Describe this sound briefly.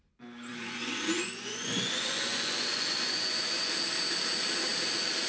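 The iRobot Roomba j7+ self-emptying base's suction motor evacuating the robot's dust bin into the base, pretty loud.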